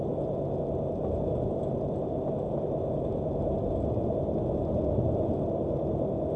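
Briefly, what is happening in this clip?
Steady engine and road noise inside a truck cab cruising at highway speed, with three faint ticks.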